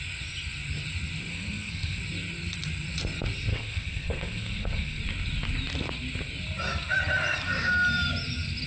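A few sharp clicks and snaps as a green lotus seed pod is picked apart by hand, followed near the end by a rooster crowing once, faint and wavering.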